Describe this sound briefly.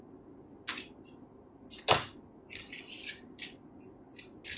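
A deck of tarot cards shuffled by hand, an irregular run of sharp card slaps and flicks.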